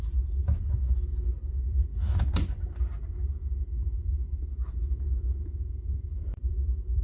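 A few hard plastic knocks and clicks from a power-tool battery pack being handled at its charger, the loudest about two seconds in, over a steady low hum.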